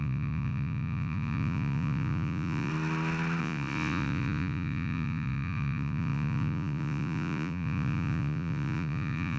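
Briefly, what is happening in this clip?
190cc single-cylinder four-stroke pit bike engine at racing speed, heard from a camera on the bike. The revs climb and fall again and again as it accelerates out of corners and slows into them, with quick dips at gear changes. Wind rushes over the microphone throughout.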